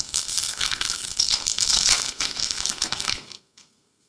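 Foil trading-card pack wrapper being torn open and crinkled by hand: a dense crackle that stops about three and a half seconds in.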